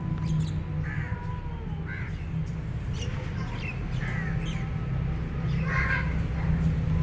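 Birds calling outdoors: short calls about once a second, over a steady low hum.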